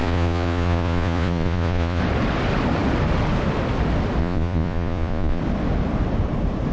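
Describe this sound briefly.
Surf washing up a sandy beach and draining back, with wind buffeting the microphone.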